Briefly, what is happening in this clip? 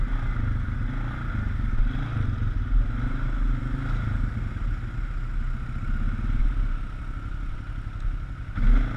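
Polaris Sportsman 500 HO ATV's single-cylinder engine running under changing throttle as it is ridden along a dirt trail, close up from the rider's helmet.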